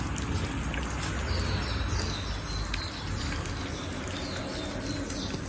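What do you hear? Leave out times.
Stray cats chewing and crunching food, with scattered short clicks.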